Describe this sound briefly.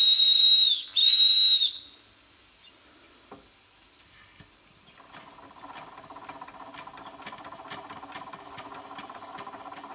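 Josef Falk 143/2 toy steam engine.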